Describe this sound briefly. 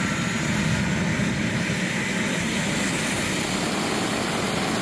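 KingTech K45G4+ model jet turbine running on a ground test run: a loud, steady turbine whine over the rush of the exhaust.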